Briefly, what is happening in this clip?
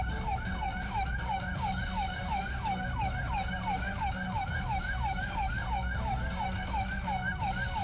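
Police car siren in a fast yelp.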